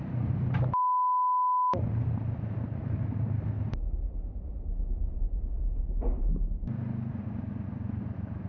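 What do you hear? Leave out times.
Honda CB500X parallel-twin engine running with wind and road noise while riding.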